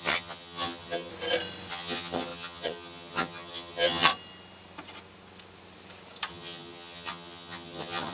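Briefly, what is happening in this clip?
12-inch wet lapidary drop saw cutting through petrified wood: a steady motor hum with scattered clicks and knocks.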